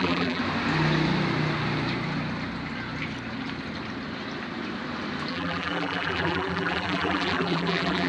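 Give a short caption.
Water pouring steadily from a pipe into a tarpaulin fish pond and splashing on the surface, over a low steady hum whose pitch shifts a few times.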